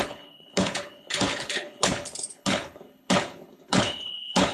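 Hammer blows driving a polyurethane bushing into a Ram 1500 control arm: eight sharp strikes at a steady pace of about one and a half a second, with a thin metallic ring hanging on after the last few.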